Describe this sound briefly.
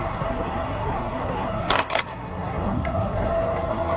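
Steady outdoor background noise with a faint steady hum.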